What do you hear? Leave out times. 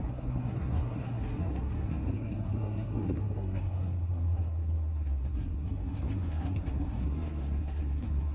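Four-cylinder engine of a Hornet-class dirt-track race car running steadily, heard from inside the car, with scattered knocks and rattles.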